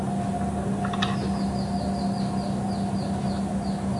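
A steady low hum, with a few clicks about a second in, then a rapid run of about a dozen short, high, falling chirps, about four a second, lasting some three seconds.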